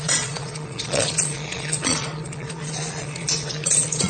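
A person eating porridge: slurping from a spoon and bowl, with a few sharp clinks of the metal spoon and chopsticks against the ceramic bowl, over a steady low hum.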